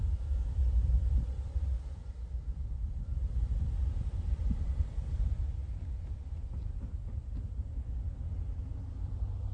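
Low, steady rumble of a Norfolk Southern freight train's diesel locomotives approaching at a crawl as the train slows to a stop, a little louder in the first two seconds.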